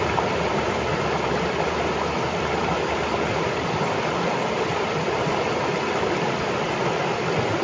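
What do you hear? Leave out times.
River water rushing steadily over rocks in a shallow rapid and small waterfall, an even, unbroken rush.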